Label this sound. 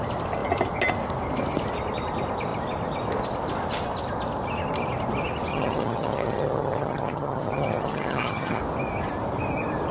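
hand saw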